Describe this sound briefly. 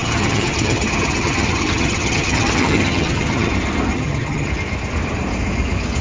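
Small diesel engine of a portable concrete mixer running steadily.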